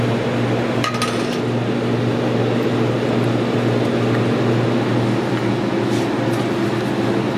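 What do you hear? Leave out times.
Steady hum of kitchen equipment.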